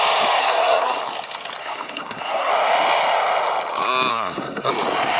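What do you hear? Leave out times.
Simulated truck-engine sound from the small onboard speaker of a 1/18 scale RC rock crawler, mixed with the whine of its small electric drive motor and gears.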